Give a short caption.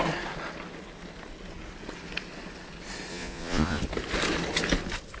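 Mountain bike riding fast down a dirt trail: tyres running over dirt with constant knocks and rattles from the bike, and wind on the microphone.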